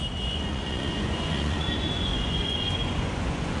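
Motorcycle riding slowly through city traffic: a steady mix of engine, road and traffic noise, heaviest in the low end, with a faint thin high tone through most of it.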